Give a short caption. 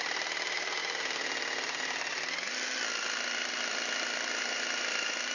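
Starrett S7010 jigsaw running steadily while it cuts through soft pine with a dull blade.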